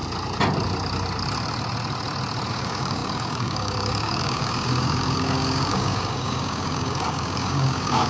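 Wheel loader's diesel engine running steadily while it works its bucket, with one sharp knock about half a second in.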